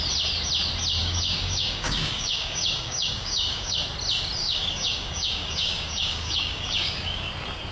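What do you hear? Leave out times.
Insects calling in forest.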